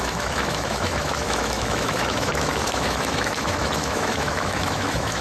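Chicken guisantes stew bubbling at a steady boil in the pot, many small bubbles popping, as its sauce reduces.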